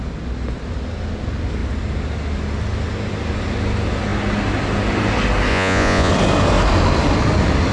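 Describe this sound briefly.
Street traffic: several vehicles pass one after another, each swelling and fading away.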